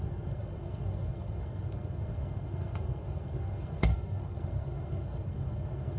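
Rolled tortilla wraps being set into a preheated non-stick frying pan from a plate, with faint light clicks and one sharp knock a little past halfway, over a steady low rumble.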